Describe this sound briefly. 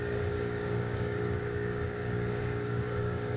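A 150 cc motorcycle engine running at a steady cruising speed.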